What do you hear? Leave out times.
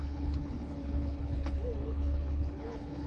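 Boat motor running steadily at trolling speed, a low rumble with a steady hum over it. A few sharp knocks sound on the boat during it.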